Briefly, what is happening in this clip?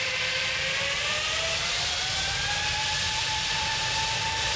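Jet airliner engine spooling up.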